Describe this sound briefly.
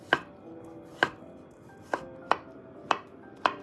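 Kitchen knife slicing tomato and avocado on a wooden cutting board: about a dozen sharp knocks of the blade hitting the board, irregularly spaced.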